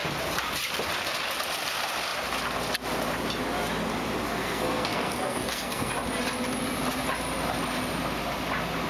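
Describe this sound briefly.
Link-Belt 210 hydraulic excavator's diesel engine running under load as it tears apart a wood-frame house, with timber cracking and splintering.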